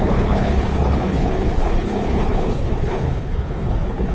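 Motorcycle under way, its engine running steadily beneath a constant rush of wind noise.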